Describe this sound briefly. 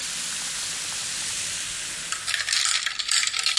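Sprite poured from a can over ice into a glass.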